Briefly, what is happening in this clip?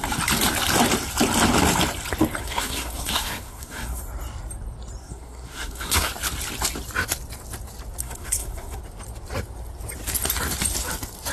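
A husky splashing and pawing in the muddy water of a small plastic kiddie pool, in stretches of sloshing and splashing with quieter pauses between.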